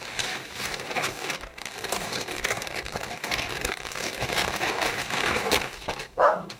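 Clear plastic bags crinkling as they are handled and opened. Near the end a dog barks once, the loudest sound.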